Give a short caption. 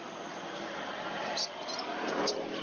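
Passing motor traffic.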